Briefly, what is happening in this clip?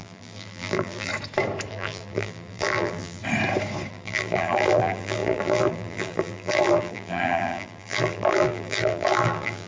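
Irregular clattering knocks as a high-pressure drain-jetting hose works inside a floor drain pipe, over a steady low hum.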